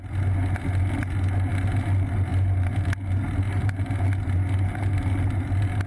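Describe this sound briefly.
Steady, loud low rumble of wind and road vibration on the microphone of a GoPro Hero 2 mounted on a bicycle's seat post while riding over damp pavement.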